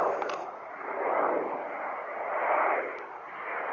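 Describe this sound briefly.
Distant jet noise from a Eurofighter Typhoon's twin EJ200 turbofans on approach to land: a rushing sound that swells and fades in waves and grows louder.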